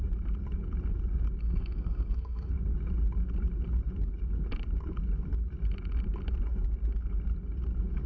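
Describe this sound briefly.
Mountain bike rolling over a rough, stony dirt trail, heard from a handlebar-mounted camera: a loud, steady low rumble with wind on the microphone and frequent short rattles and knocks as the bike runs over the stones.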